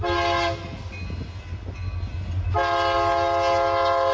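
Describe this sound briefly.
Union Pacific freight locomotive's air horn blowing a multi-note chord in the grade-crossing pattern.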